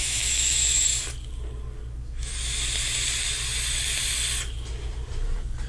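Vaping on a dual-18650 box mod topped with a Tugboat V2 dripping atomizer: hissing of air and vapour drawn through the atomizer and breathed out. The hiss comes in two stretches with a short pause between, the second longer.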